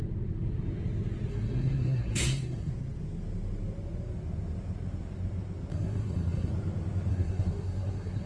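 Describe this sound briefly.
Tour bus engine running as the bus drives through city traffic, its low drone rising and falling with the bus's speed.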